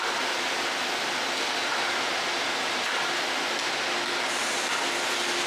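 Steady hiss and hum of an electric train standing at a covered station platform, its auxiliary equipment running, with a faint on-and-off hum and a few light clicks.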